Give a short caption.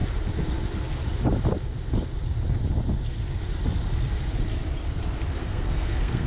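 Wind buffeting an on-board action camera's microphone, with low tyre-and-road rumble from a gravel bike on the move and scattered knocks from the bike over rough ground.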